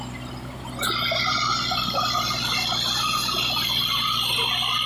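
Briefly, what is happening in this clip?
Kubota MU4501 45 hp diesel tractor working a flooded paddy field.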